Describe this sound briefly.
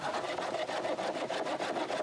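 Hand saw cutting a wooden plank in steady back-and-forth strokes.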